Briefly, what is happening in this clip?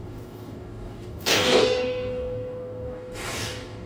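Percussion ensemble playing sparse, isolated unpitched sounds.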